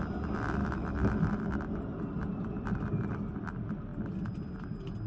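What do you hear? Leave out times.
Vityaz-M low-floor tram running along its track, a steady low rumble with scattered clicks and knocks from the wheels on the rails, played back at double speed.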